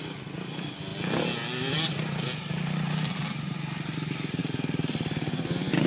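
Small two-stroke dirt bike engine running around the track, its pitch climbing as the rider revs up, once about a second in and again near the end. Two short knocks stand out, about two seconds in and near the end.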